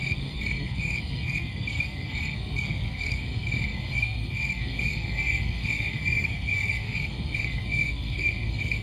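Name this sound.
cricket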